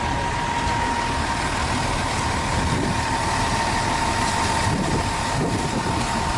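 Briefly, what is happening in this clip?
Concrete mixer truck's diesel engine running steadily as the drum turns to discharge concrete down the chute, with a steady whining tone over the engine noise.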